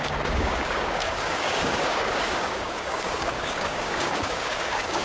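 Flowing river water: a steady rushing wash with scattered short knocks.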